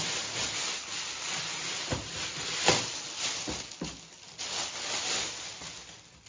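Metallic foil gift wrap crinkling and rustling as it is torn away and handled, with a few sharper crackles about halfway through, dying down near the end.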